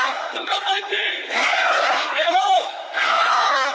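Sampled crowd chanting or shouting in the intro of a DJ remix: layered voices calling out repeated phrases that rise and fall in pitch, a new swell about every one and a half to two seconds, with no beat or bass yet.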